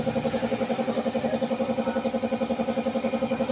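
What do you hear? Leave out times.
A small motorcycle engine idling steadily with a fast, even pulse.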